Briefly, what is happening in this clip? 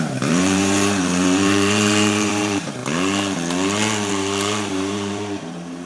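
Weber-turbocharged Polaris RZR4 side-by-side climbing a steep dirt hill under load.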